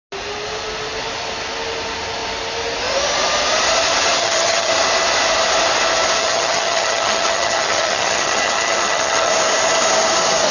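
Twin 50 mm electric ducted fans of a scratch-built RC Gulfstream G650 whining while it taxis. The whine starts suddenly after a brief gap, rises in pitch about two and a half seconds in, and holds steady as it grows louder. The builder judges the fans' intakes too narrow to take in enough air.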